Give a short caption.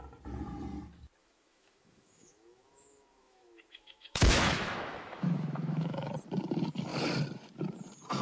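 Lion growling and roaring.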